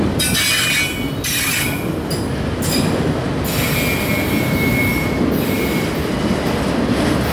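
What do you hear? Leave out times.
Autorack freight cars rolling past on steel wheels.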